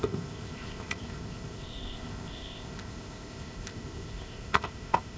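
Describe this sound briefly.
Kayak on choppy lake water: a steady low wash of water against the hull, with a few short light taps and splashes.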